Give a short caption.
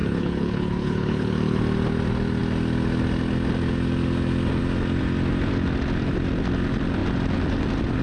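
Onboard sound of a rental go-kart's small petrol engine at racing speed, its note climbing along the straights and dropping sharply as the kart slows for corners, several times over.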